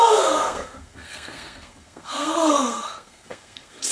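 A woman's two breathy vocal gasps, about two seconds apart, each rising and then falling in pitch.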